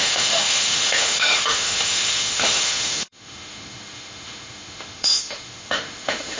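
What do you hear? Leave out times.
Vegetables sizzling in a metal kadai while a perforated metal spatula stirs them, knocking and scraping against the pan.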